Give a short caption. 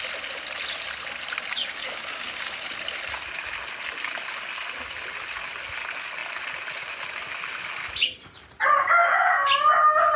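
Water from a stone garden fountain splashing and trickling steadily while vegetables are rinsed in its basin.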